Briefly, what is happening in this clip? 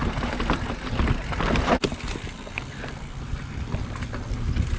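Mountain bike rolling down a dirt singletrack, heard from a handlebar-mounted GoPro: wind rumbling on the microphone, tyres on loose dirt and the bike rattling over bumps.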